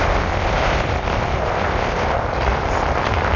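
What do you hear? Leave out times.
Wind rushing over the microphone in a steady, even hiss with a low rumble underneath.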